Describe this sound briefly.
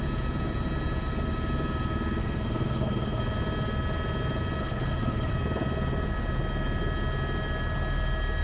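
Helicopter heard from inside the cabin on a low approach to land: a steady turbine whine over the rotor's low, rapid beat.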